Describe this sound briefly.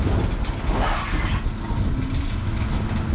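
Komatsu PC220LC excavator's diesel engine running under hydraulic load while chunks of broken concrete clatter and bang into the steel bed of a dump truck.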